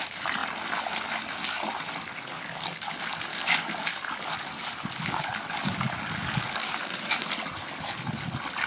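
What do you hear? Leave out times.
A garden hose's stream splashing steadily into a water-filled galvanized tub and onto grass, with small irregular splashes and dog noises as a small dog bites at the water.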